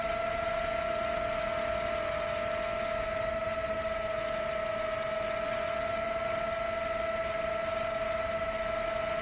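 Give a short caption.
6S Rekon 5 long-range FPV quadcopter's motors and propellers, heard from the camera on board: a steady whine at one held pitch, the drone cruising at constant throttle, over a steady hiss.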